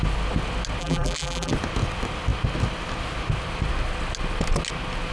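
Irregular clicks and taps of a computer keyboard and mouse, about a dozen in all, the loudest about five seconds in.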